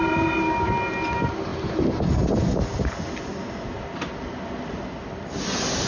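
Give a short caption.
New Intercity Fleet (D set) electric train slowing along the platform, its motor whine falling in pitch as it brakes, with wheel and rail noise dying away.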